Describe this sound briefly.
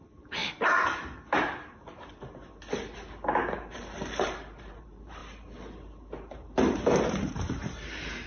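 Puppy barking in short, separate yaps, about a dozen spread out over the stretch.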